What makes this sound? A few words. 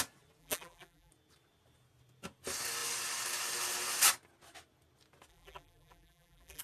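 electric screwdriver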